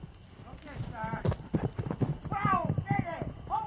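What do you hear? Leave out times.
Horse hooves striking the pasture ground as a horse moves off.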